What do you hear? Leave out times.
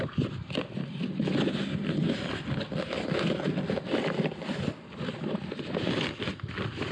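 The zipper of a nylon packraft carry bag being unzipped, with irregular rustling and scraping of nylon fabric as the folded boat and stuff sacks inside are handled and pulled out.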